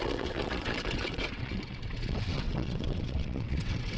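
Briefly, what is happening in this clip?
Mountain bike descending a dirt forest trail: tyres rolling and parts rattling over rough ground, with wind buffeting the microphone.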